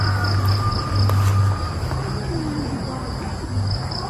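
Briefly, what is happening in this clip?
Outdoor ambience led by a steady high-pitched trill of chirping crickets that pulses in places, over faint distant calls and a low steady hum.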